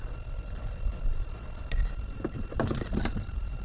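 Handling noise while a small climbing perch is unhooked by hand and put into a plastic jerry can: a steady low rumble on the microphone with a few sharp clicks and taps, one about one and a half seconds in and two more about a second later.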